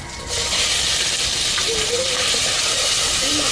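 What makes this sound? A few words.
frying food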